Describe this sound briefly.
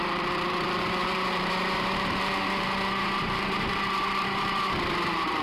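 Rotax Max 125cc two-stroke kart engine running at racing revs, heard from on board.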